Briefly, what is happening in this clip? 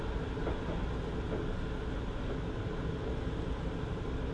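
Running noise inside the cab of an NS Mat '64 electric multiple unit under way: a steady low rumble from the running gear.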